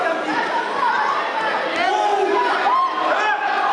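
Spectators shouting and talking over one another in a large sports hall, many voices at once, calling out to the fighters.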